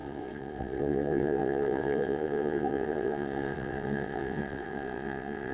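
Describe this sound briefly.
Underwater noise picked up by a camera in a dive housing.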